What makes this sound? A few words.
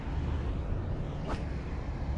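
wind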